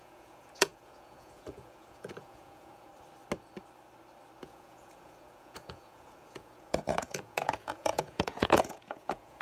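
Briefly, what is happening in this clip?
Plastic 3x3 speedcube clicking as its layers are turned, with a few scattered clicks and knocks of handling.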